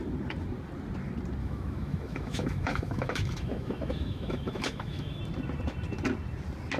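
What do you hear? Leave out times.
Drink bottle crackling and clattering as dogs play with it: irregular sharp clicks and crunches in clusters.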